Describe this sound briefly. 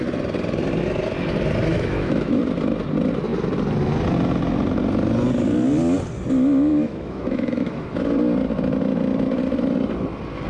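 A vehicle engine running hard under load, its pitch climbing and falling again and again as it revs, with a few brief drops in loudness.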